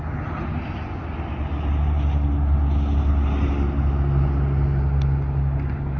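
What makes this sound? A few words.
engine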